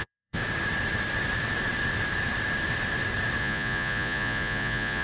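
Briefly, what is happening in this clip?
Many sped-up clock-ticking recordings layered on top of one another, so the ticks merge into one loud, continuous harsh hiss with steady high whining tones.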